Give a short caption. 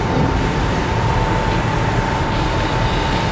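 Steady rushing air and rumble in a paint spray booth while a compressed-air spray gun dusts metal-flake paint onto a car, with a steady hum running through it.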